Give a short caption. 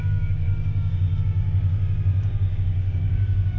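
Fire engine's siren over the heavy low drone of the engine and road, heard from inside the cab: a long falling tone.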